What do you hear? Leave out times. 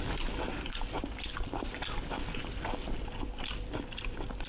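Close-miked mukbang eating: biting, chewing and sucking on pieces of food taken by hand from a bowl of broth, a steady run of small wet clicks, smacks and crunches.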